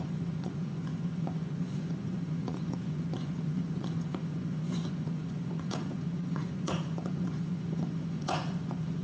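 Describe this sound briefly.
Bernese mountain dog gnawing a chew bone.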